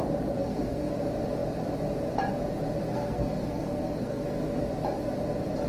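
A serving utensil clinks and scrapes a few times against a frying pan as rice is scooped out, over a steady low hum.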